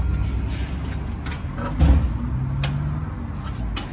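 Scattered metallic clicks of a socket wrench working the power-steering pump's pivot bolt loose, with a louder thump about two seconds in.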